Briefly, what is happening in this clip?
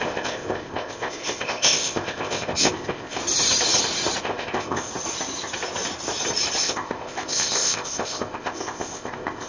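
Tobu 100 series Spacia electric limited express train departing and running past, its wheels clacking over the rail joints.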